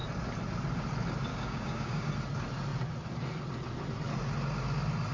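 Tata SE 1613 tipper truck's diesel engine running steadily at low revs, heard from inside the cab as the truck creeps forward on light throttle.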